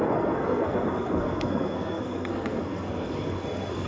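Rolling rumble of an artillery explosion dying away, loudest at the start and fading over about two seconds into a steady low rumble.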